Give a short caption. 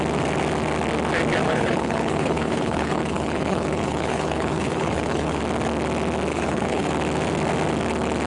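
Light airplane's engine and propeller droning steadily in flight, heard from inside the cabin.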